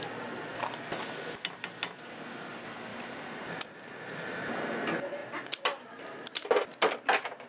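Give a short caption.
Clatter of kitchen utensils and dishes at a food stall.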